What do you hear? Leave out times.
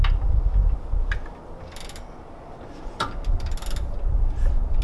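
Socket ratchet clicking in irregular runs, with knocks, as an LS1 V8 is turned over by hand at the crankshaft for a couple of rotations to check piston-to-valve clearance.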